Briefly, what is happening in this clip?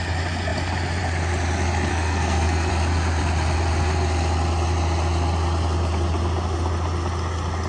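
Heavy diesel earthmoving machinery running with a steady low engine drone.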